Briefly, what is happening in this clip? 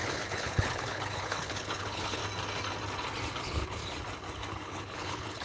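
Motor-driven chaff cutter (flywheel fodder chopper) running steadily as green fodder is fed in and chopped, a continuous mechanical whirr with a low hum.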